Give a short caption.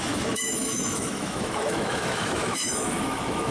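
Passenger train running past close along a platform.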